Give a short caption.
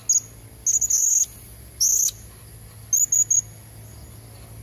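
Female blue-crowned hanging parrot (serindit) calling: sharp, very high-pitched chirps, some single and some in quick runs, repeated irregularly over a faint steady low hum. It is a lure call for drawing in wild males.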